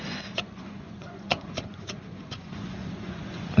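Scissors cutting through a preserved rat's neck to decapitate it: a few faint, sharp snipping clicks spread through a quiet stretch, the loudest about one and a half seconds in.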